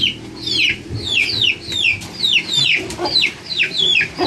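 Young chickens peeping: a steady run of short, high calls, each falling in pitch, about two or three a second.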